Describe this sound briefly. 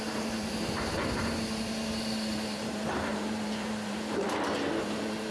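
Dual-compartment refuse collection truck running, its engine and hydraulics humming steadily. There are two louder, rougher stretches as the rear bin lifters work, and a few sharp metal clanks. The sound changes abruptly at several points.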